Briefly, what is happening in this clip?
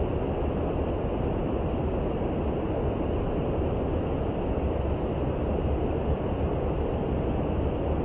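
Brown noise: a steady, even hiss that is deep and low-weighted, with most of its energy in the bass and little treble. It does not change.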